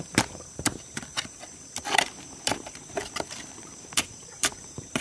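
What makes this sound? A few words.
knocking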